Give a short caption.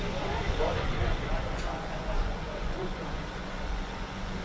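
A parked coach's diesel engine idling with a steady low rumble, under indistinct chatter of people nearby.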